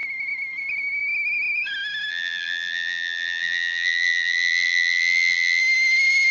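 A high, wavering whistle-like tone that drops in pitch about one and a half seconds in, then slowly rises in pitch and grows louder before cutting off suddenly near the end.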